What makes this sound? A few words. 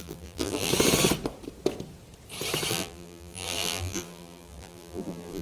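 cordless drill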